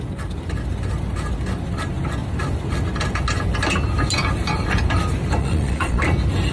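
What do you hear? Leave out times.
Small metallic clicks and taps as a loosened front brake caliper bolt on a Honda Civic is turned out by hand and the caliper is worked off the rotor.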